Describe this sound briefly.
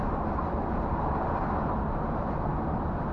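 Scania coach driving at highway speed, heard from inside the driver's cab: a steady drone of engine and road noise.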